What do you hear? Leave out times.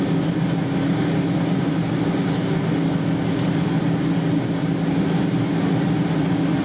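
Steady cabin drone of a Boeing 747-400 in flight, heard from a seat beside the wing: the General Electric turbofan engines and the rushing airflow, with a constant low hum of two tones.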